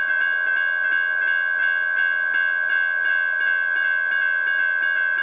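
Railroad crossing bell ringing continuously, about three strikes a second over a held ringing tone.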